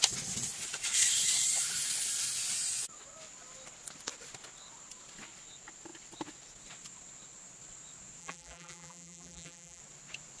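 Wood fire crackling with sharp snaps, then a steady hiss that cuts off suddenly about three seconds in. After it, a faint quiet background with a thin, steady high insect whine and occasional small clicks.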